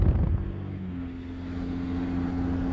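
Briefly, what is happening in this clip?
Cummins turbo-diesel pickup engine pulling under part throttle, heard from inside the cab.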